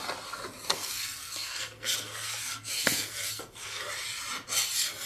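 A spatula scraping around a stainless steel pan of boiling milk, in rasping strokes about once a second: the milk is being stirred without pause as it reduces to khoya, so it doesn't stick or boil over.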